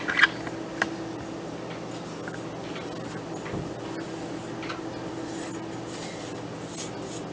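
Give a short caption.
Steel kitchenware being handled at a stovetop.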